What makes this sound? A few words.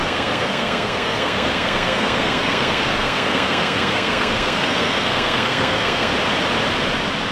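river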